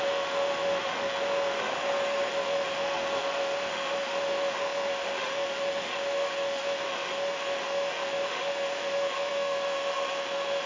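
A SeeMeCNC Orion delta 3D printer's cooling fan running, a steady whir with a constant pitched hum.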